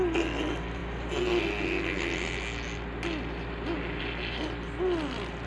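Six-and-a-half-month-old baby vocalizing close to the microphone: a string of short coos and grunts, each rising and falling in pitch, about half a dozen.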